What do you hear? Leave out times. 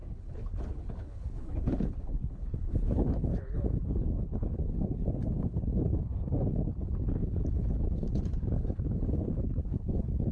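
Wind buffeting the camera microphone on open water: a loud, steady, low rumble that runs on without a break.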